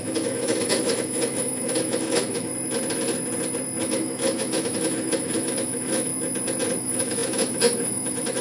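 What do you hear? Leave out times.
Metal lathe running slowly under a VFD during a threading pass, cutting a 5 TPI Acme thread in a bronze nut. Its drive and gearbox give a steady hum and whine, with rapid irregular ticking and clicking throughout.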